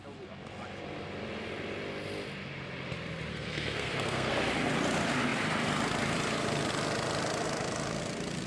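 Honda cadet kart's single-cylinder four-stroke engine passing close by at speed, growing louder to a peak about halfway through and fading as it pulls away.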